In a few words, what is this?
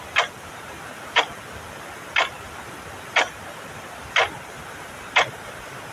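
clock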